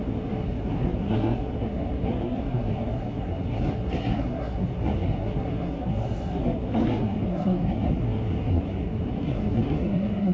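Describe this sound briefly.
Passenger train running along the track, heard from inside the carriage.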